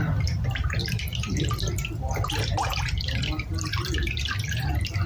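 Water dripping and splashing back into a plastic basin as raw tripe is lifted and squeezed by hand during washing, in many irregular small drips and splashes over a low steady hum.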